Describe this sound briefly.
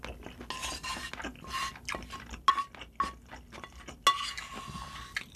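Close-up eating sounds of a person eating spicy sundae gukbap: wet chewing of meat and rice, with spoon and chopsticks clicking against the bowl. A low steady hum from wind and rain runs underneath.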